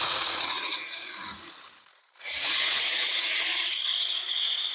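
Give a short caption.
Electric fillet knife running as it cuts a red drum fillet away along the backbone, in two runs.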